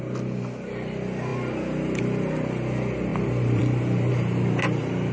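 A steady low mechanical hum that grows louder over the first few seconds, under a few light clicks of small plastic LEGO pieces being picked up off a wooden tabletop; the sharpest click comes about five seconds in.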